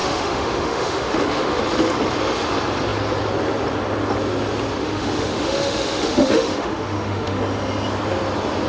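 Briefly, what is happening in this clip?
Caterpillar 330F VA crawler excavator working: steady diesel engine and hydraulic drone, with a few short knocks.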